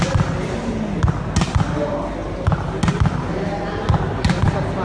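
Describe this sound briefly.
Sharp slaps of a volleyball being struck and bouncing, about eighteen at irregular intervals, some in quick pairs, over a constant murmur of crowd voices in a hall.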